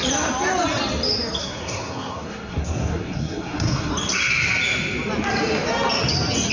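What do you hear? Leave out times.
Basketball game on a gym's hardwood floor: balls bouncing, sneakers squeaking, and players calling out, all echoing in the large hall.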